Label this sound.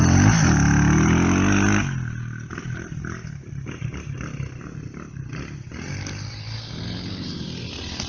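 dirt bike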